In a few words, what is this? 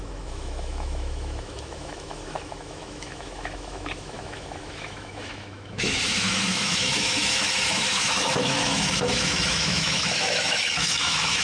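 water tap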